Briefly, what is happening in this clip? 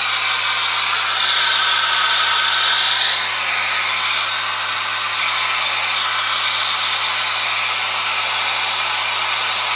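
Handheld hair dryer running steadily, a loud blowing hiss over a constant motor hum, drying a protein treatment into the hair.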